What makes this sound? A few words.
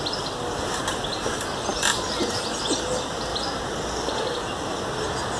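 birds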